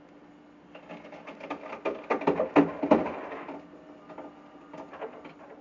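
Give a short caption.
Glass beer bottles and cans clinking and clattering as they are shifted about on a refrigerator shelf.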